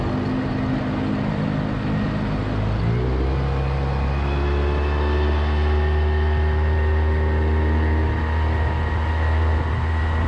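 Bass boat's outboard motor running under throttle, its pitch climbing about a third of the way in as the boat speeds up, then holding steady at running speed, with rushing wind and water noise.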